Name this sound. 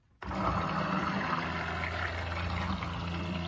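immersion blender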